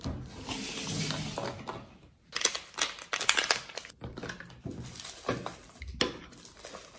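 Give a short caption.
Handling at the table.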